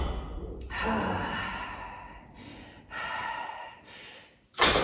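A woman's heavy breathing from lifting a barbell: several forceful, breathy exhales of effort, the loudest one near the end.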